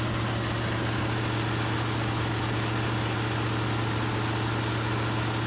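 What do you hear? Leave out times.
The 5.7-litre LT1 V8 of a Chevrolet Caprice idles steadily; the owner says its idle will not settle at the proper rpm.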